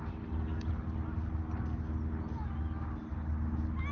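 A steady low droning hum, with faint distant voices.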